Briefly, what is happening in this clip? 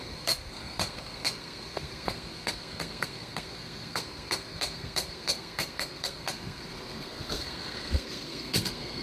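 A wooden stick striking plastic DVD cases again and again.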